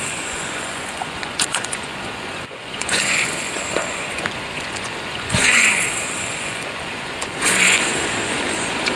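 Rain falling steadily on a pond surface, an even hiss that swells a few times. A single sharp click about one and a half seconds in is the loudest sound.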